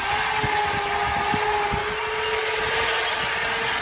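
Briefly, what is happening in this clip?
A jeep driving slowly over a rough dirt road.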